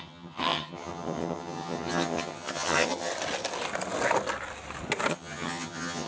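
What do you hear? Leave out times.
Skateboard wheels rolling over rough, cracked concrete, with a run of sharp clacks and knocks as the board goes over bumps and edges at irregular intervals.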